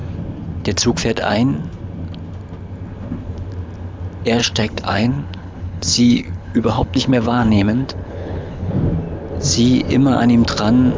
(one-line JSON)
{"title": "Pirna ZOB / Bahnhof, Pirna, Deutschland - Bahnimpressionen", "date": "2012-11-17 19:57:00", "description": "i started my own little 2nd Law World Tour from MUSE. chapter one VIENNA 19NOV 2012: On the train from berlin to vienna. at the end of germany...(pcm recorder olympus ls5)", "latitude": "50.96", "longitude": "13.93", "altitude": "118", "timezone": "Europe/Berlin"}